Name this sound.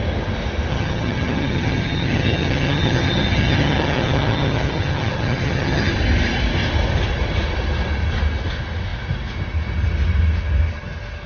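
train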